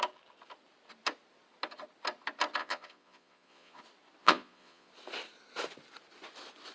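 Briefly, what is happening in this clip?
Small plastic clicks and taps from toy trucks being handled close to the microphone.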